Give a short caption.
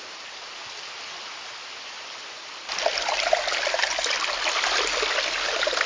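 Shallow forest stream running and babbling steadily over its bed.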